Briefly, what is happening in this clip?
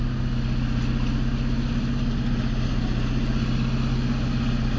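Caterpillar D11 bulldozer's diesel engine running hard while it works dirt in the pit.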